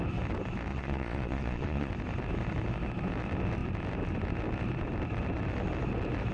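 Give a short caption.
Steady wind rushing over an action camera's microphone while riding a road bike at speed, a constant low rumble with no letup.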